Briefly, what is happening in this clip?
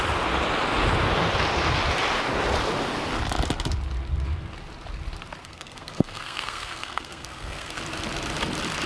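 Rain and wind on the microphone mixed with a vehicle running as it pulls a rope-tied bulk bag of soil off a trailer.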